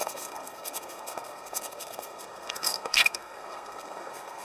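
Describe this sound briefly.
Grout being spread over a mosaic of stone slices with a hand float.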